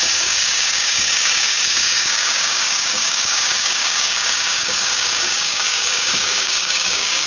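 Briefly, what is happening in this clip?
Burger buns toasting in fat in a frying pan beside a cheese-topped patty, a steady frying sizzle, with a few light knocks of a spatula against the pan.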